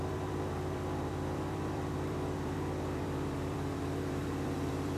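Airboat's engine and large air propeller running at a steady, even speed while the boat cruises.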